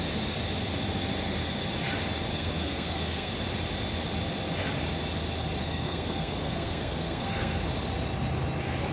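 Cicadas singing in a steady high-pitched drone that cuts off abruptly about eight and a half seconds in, over a low steady rumble.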